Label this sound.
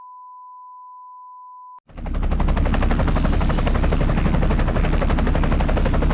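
spaceship engine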